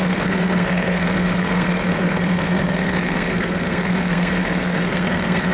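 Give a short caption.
Industrial embroidery sewing machine (golabatooni machine) running at a steady fast rate as it satin-stitches.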